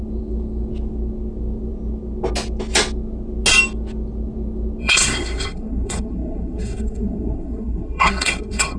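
A metal spoon and a glass baking dish clinking as they are handled and set down: a string of sharp clinks, the two loudest about three and a half and four and a half seconds in and a quick cluster near the end, over a faint steady hum.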